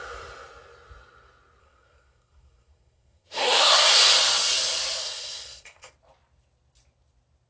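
A man's deep breath drawn in, fading off over about two seconds. After a pause of about a second and a half, a much louder, forceful breath out lasts about two seconds and tails away, followed by a couple of small clicks.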